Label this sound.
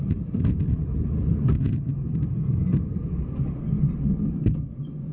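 train carriages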